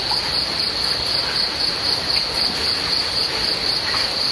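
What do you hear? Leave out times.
Crickets chirping in a continuous, fast-pulsing trill held at one high pitch, with a thinner, higher hiss of more insects above it.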